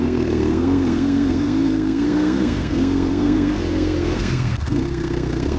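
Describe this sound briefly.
KTM SX-F single-cylinder four-stroke motocross bike engine being ridden hard, its pitch climbing and dropping over and over as the throttle opens and closes.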